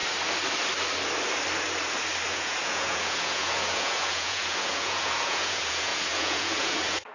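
Self-serve car wash pressure wand spraying a steady high-pressure jet of water onto a camper trailer: a continuous loud hiss that cuts off suddenly near the end.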